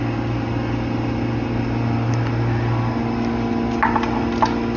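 A steady low hum, with a few light, sharp clicks about four seconds in as the new VANOS solenoid is worked into its bore in the cylinder head.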